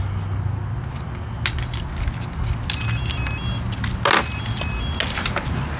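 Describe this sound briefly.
Handling noises from a homemade RC truck chassis being picked up and moved on a table.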